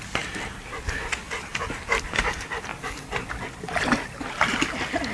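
A Japanese Akita panting faintly with its mouth open, cooling off after exercise.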